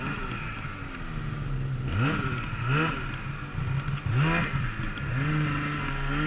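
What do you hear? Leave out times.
Polaris Axys snowmobile engine revving up and down over and over as the rider works the throttle through deep powder, with a steady high whine underneath and a few sharp ticks.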